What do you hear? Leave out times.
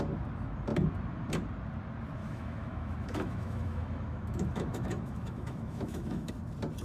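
Scattered small metallic clicks and taps as a hand tool works the clamp bolt on a chrome steering column's mount.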